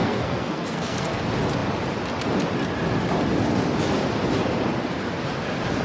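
Steady rushing noise with scattered sharp clicks, like a rumbling mechanical ambience.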